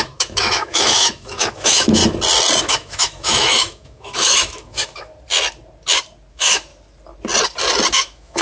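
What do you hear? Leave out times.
Dense, irregular rasping and rubbing scratches in quick runs with short gaps, from a hand rummaging in a dry fibre nest and handling a young striped squirrel in a wire cage.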